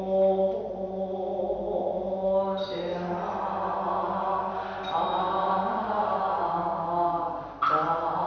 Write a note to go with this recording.
Ackerstraße, Berlin - Beginning of the mass in Buddhist temple Fo-guang-shan. [I used an MD recorder with binaural microphones Soundman OKM II AVPOP A3]